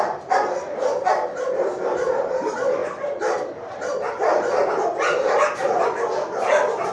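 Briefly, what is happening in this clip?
Many shelter dogs barking and yipping at once in a kennel block, a dense, continuous overlapping din that never lets up.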